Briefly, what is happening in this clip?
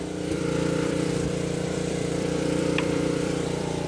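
Gas-engine pressure washer running steadily while its wand sprays water onto a plastic grille.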